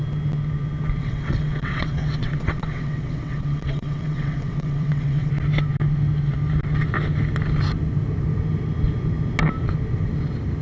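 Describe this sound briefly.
Steady drone of a turboprop airliner's engines and propellers heard inside the cabin, with a low hum and a couple of higher steady tones.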